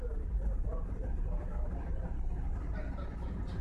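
SEPTA Market-Frankford El subway car running with a steady low rumble, heard from inside the car as it comes into a station.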